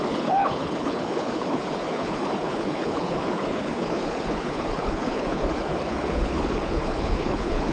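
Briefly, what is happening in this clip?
Steady rush of a shallow creek running over rocks.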